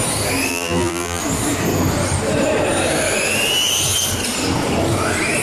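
Several RC off-road buggies racing, their motors whining in overlapping high-pitched sweeps that rise and fall as they accelerate and brake, over a steady background noise.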